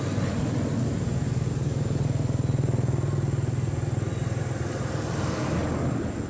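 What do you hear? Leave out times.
Motor vehicle engines running on the adjacent road.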